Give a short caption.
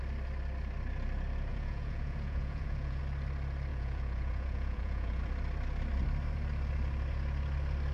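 Caterpillar diesel engine of a Kenworth T800H tandem dump truck running steadily at a low idle.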